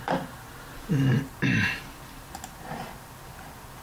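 A man making short wordless vocal sounds, three of them in the first two seconds.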